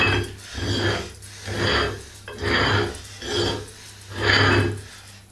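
Adjustable kettlebell being screwed tight, its metal threads grating in about six rough strokes, one roughly every second.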